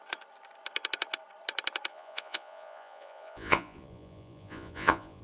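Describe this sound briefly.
A kitchen knife cutting carrot on a wooden cutting board: a few sharp chops and a quick run of rapid clicks.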